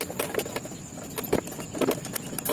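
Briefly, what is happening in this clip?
Small, irregular metal clicks and ticks of a screwdriver working loose the screws that hold the idle air control valve (IACV) on a Honda Beat's throttle body, with the engine off.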